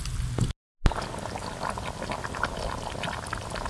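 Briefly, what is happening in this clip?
A pot of abgoosht (lamb broth) cooking over a wood fire, with a steady scatter of small pops and crackles.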